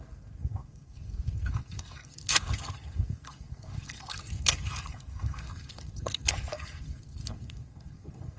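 Seawater trickling and dripping off a fishing net as it is hauled by hand into a small outrigger boat. A few sharp knocks and splashes sound as the net and floats come aboard, over a steady low rumble.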